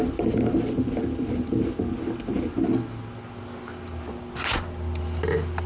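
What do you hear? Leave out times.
Antennas being swapped on a mobile radio.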